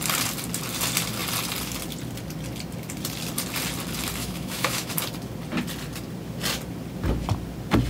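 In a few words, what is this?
plastic packaging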